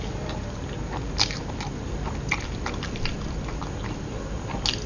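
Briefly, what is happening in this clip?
Close-up mouth sounds of a person biting into and chewing french fries.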